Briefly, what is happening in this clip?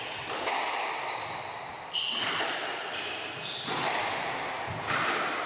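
Squash rally.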